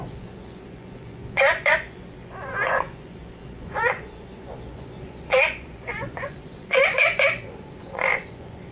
綠屋民宿, 桃米里 Taiwan - Frogs
Frogs chirping, Ecological pool
Zoom H2n MS+XY
Nantou County, Taiwan, 10 June 2015, 12:38